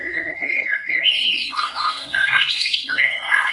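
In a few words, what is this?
shama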